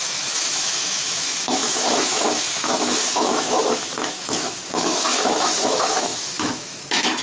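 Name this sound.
frying oil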